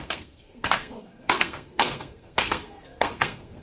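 Jiu-jitsu belts lashing the back of a newly promoted student's gi in a belt-whipping gauntlet: sharp cracks in a steady rhythm, roughly one every half second, with voices between them.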